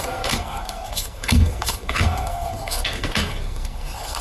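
Fortune-telling cards (a Lenormand deck) being dealt and laid onto a cloth-covered table: a series of light, irregular card flicks and taps, with a couple of soft thumps as cards are set down.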